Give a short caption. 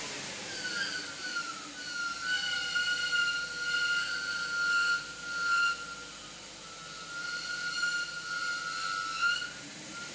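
BMW E39 5 Series engine idling with a high-pitched squeal and whistle from the accessory belt pulleys, coming and going and wavering in pitch.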